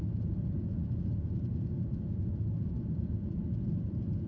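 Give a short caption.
Steady low rumble of a Boeing 737-800's CFM56-7B engines and rushing airflow heard inside the cabin as the airliner climbs out after take-off.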